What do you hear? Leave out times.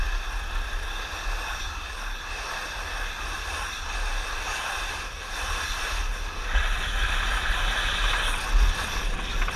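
Wind buffeting a camera microphone during a downhill ski run, with the hiss of skis sliding over groomed snow.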